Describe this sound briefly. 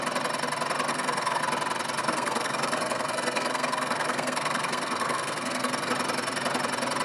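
Milling machine taking a steady end-mill cut across the face of a metal column: continuous motor and gear tones under the cutter's noise, at an even level.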